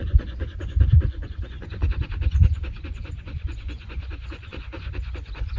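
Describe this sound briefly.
Dog panting steadily with its mouth open, with irregular low rumbles underneath.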